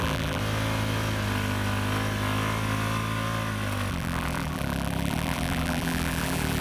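ATV engine running at high revs while the quad is stuck deep in mud with its wheels spinning; the revs sag about four to five seconds in, then pick up again.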